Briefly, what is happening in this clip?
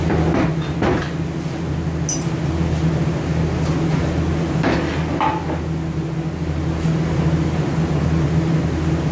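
Short metal knocks and clanks, about ten in small clusters, as the stripped case of a Toyota A442F automatic transmission and a long bar are handled on a workbench. Under them runs a steady low machine hum with a slow, even throb.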